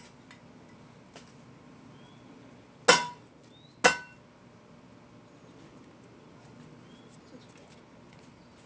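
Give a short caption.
Metal shovel blade striking a plastic fidget spinner on concrete: about five sharp metallic clanks with a short ring, coming at uneven intervals and partly in pairs, with a few lighter taps between.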